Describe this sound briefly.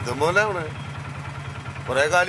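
A man speaking Malayalam in short phrases with pauses, over a vehicle engine idling with a steady low throb.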